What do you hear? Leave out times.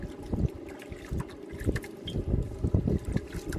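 Small wooden fishing boat rocking on choppy water, waves slapping the hull, with gusty wind buffeting the microphone and irregular knocks.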